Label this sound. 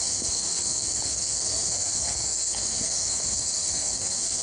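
insects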